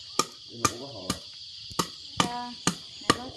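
A machete chopping pieces of wood against a wooden block in quick, sharp strokes, about two a second.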